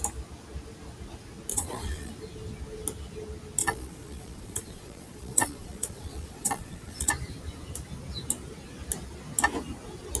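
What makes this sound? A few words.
mouse click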